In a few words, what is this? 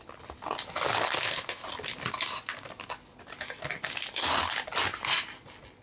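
pouring liquid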